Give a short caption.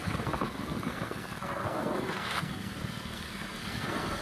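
Vehicle engine running while driving along a road, with steady road and wind noise and a few knocks.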